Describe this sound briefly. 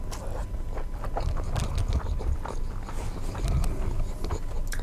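Close-miked eating sounds from a person chewing rice, meat and crunchy raw cucumber: steady chewing and crunching broken by scattered sharp clicks and smacks.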